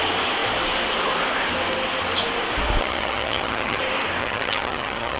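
Steady outdoor background noise, with a short high chirp about two seconds in and one low thump about half a second later.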